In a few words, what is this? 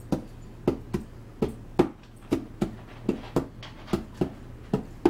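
hand tapping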